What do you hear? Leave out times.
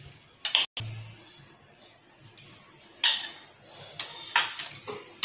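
A metal spoon clinking fast and unevenly against a small steel bowl as beaten egg with onion and chilli is mixed.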